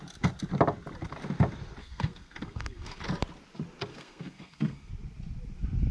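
Irregular knocks and thumps inside a fishing boat as a landed fish is handled, with a low rumble building near the end.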